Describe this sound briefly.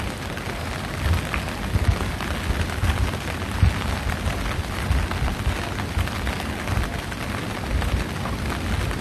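Light rain falling steadily, with irregular low thumps on the microphone.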